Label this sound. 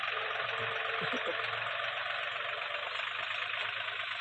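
tractor engine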